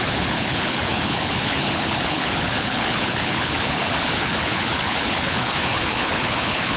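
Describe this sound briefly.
Steady rush of a waterfall, twin falls pouring into a deep pool.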